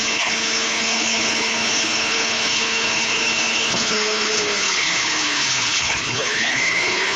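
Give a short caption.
Breville centrifugal juicer motor running with a steady whine.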